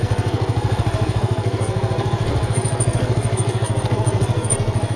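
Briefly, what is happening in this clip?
Motorcycle engine running steadily with a rapid, even beat.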